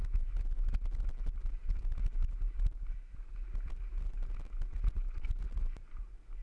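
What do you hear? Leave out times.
Mountain bike ridden fast down a dirt singletrack. Wind buffets the microphone with a heavy low rumble, over a constant irregular clatter of rattles and knocks as the bike bounces over the trail.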